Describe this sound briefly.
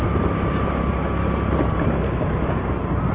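Wind buffeting the microphone over the low running of a two-wheeler's engine while riding along a road.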